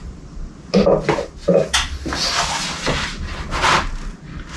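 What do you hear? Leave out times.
Ink pen scratching a run of short tally marks on paper, one stroke after another at an uneven pace.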